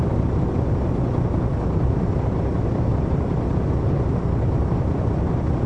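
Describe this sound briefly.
Detroit Diesel Series 60 diesel engine of an MCI D4000 coach bus running steadily, heard from inside the bus cabin.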